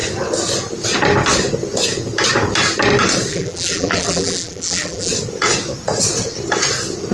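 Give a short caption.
A spatula scraping and knocking against a nonstick pan while stirring semolina roasting in ghee: irregular strokes.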